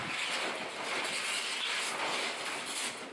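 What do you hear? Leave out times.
Steel roll-up storage-unit door being pushed open.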